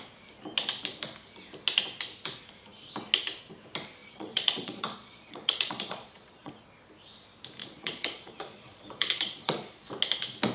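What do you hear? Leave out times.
Wooden toy socket wrench ratcheting.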